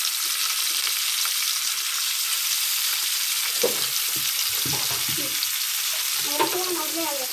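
Pieces of fish frying in hot oil in a pan: a steady sizzle, with two short knocks about three and a half and six and a half seconds in.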